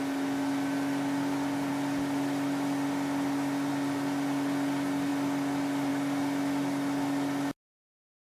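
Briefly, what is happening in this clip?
Nissan GT-R's VR38DETT twin-turbo V6 running hard under load on an engine test bench, its turbocharger glowing red-hot. It makes a steady high drone with hiss that slowly rises in pitch and loudness.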